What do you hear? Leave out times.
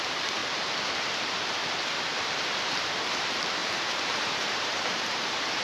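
A steady hiss throughout, with a few sharp metallic clicks as hands work a bicycle chain and rear derailleur.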